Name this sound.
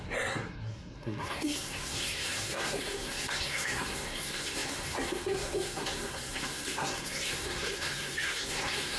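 water tap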